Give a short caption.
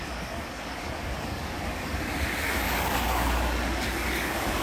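Tatra overhead-line inspection tram running past over newly laid track, its wheels and running gear rumbling on the rails.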